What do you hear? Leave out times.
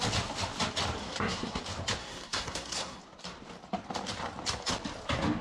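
Stallion's hooves beating on the ground as it runs, many quick, irregular clops.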